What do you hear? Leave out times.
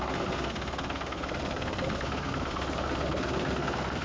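Tractor-driven Lippel forest wood chipper running off the tractor's engine: a steady mechanical hum with a few sharp clicks.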